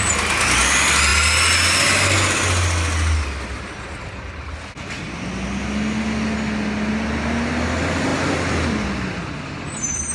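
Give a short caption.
Automated side-loader garbage truck collecting a curbside cart: repeated clanks and bangs of the hydraulic arm and cart.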